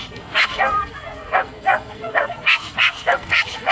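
Cardigan Welsh Corgi barking rapidly and repeatedly, short sharp barks about three a second, with no break.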